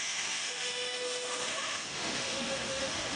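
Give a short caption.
USATC S160 2-8-0 steam locomotive No. 6046 blowing off steam as it runs slowly through the station: a continuous loud hiss of escaping steam, with no distinct exhaust beat.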